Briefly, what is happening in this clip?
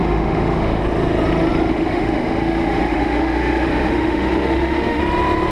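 Go-kart engine heard on board, loud, its pitch climbing slowly, dropping back and climbing again several times as the throttle is worked through the corners, over a steady rumble of chassis and track noise.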